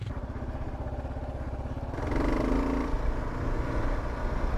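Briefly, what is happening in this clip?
Kawasaki KLR 650 motorcycle's single-cylinder engine running on the move.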